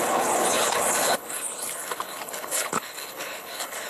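Tree-climbing gear being handled against a trunk: rope, buckles and boots rubbing and knocking, with a sharp click about a second in. The sound drops suddenly after that to quieter scattered clicks and a single knock.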